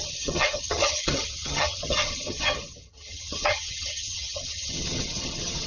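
Diced onion, capsicum and green chillies sizzling faintly in a little oil in a nonstick frying pan while a spatula stirs and scrapes them around. There is a brief break about halfway.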